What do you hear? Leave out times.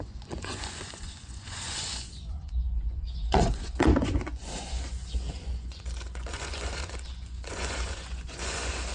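A plastic scoop digging into bags of loose granular potting grit: stretches of plastic-bag rustling and gritty scraping and rattling.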